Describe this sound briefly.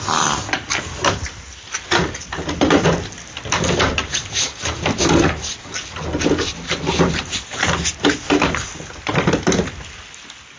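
Irregular knocks and bumps against wooden stable boards, with short rustles, from ponies moving about a wooden stall and nosing at a hanging lick.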